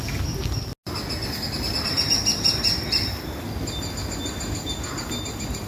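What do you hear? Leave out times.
Birds singing in the trees.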